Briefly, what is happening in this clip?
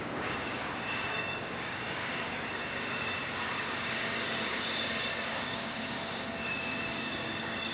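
Freight train passing.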